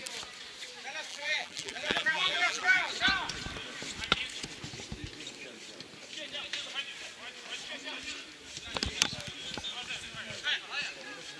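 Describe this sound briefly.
Footballers shouting and calling to each other on the pitch during open play, in several bouts, with the sharp thud of the ball being kicked now and then.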